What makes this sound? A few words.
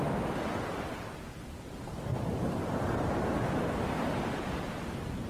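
ocean waves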